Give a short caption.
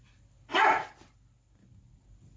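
A dog barks.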